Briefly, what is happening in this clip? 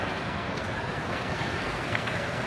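Steady rumbling running noise of a small ride-on mall train moving along its track, heard from aboard one of its cars.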